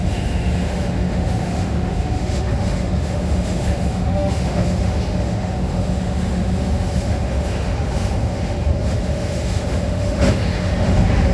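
Steady hum inside the passenger car of a Kawasaki Heavy Industries C151 metro train standing at a station, with a few clicks and knocks near the end.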